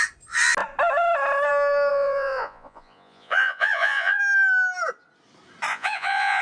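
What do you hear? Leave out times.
A run of different bird calls.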